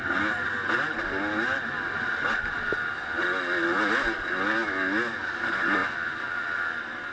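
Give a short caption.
1989 Honda CR250's single-cylinder two-stroke engine revving hard under racing load, its pitch climbing and dropping over and over, heard from a camera mounted on the bike.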